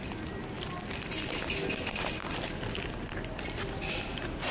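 Crinkling and clicking handling noise close to the microphone, a quick irregular run of small crackles over a steady background hum.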